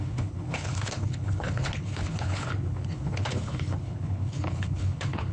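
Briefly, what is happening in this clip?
Plastic food packaging crinkling and crackling in bursts as a packaged ramen kit is handled: a clear plastic clamshell opened, a bag of fresh noodles handled and a soup-base sachet torn open.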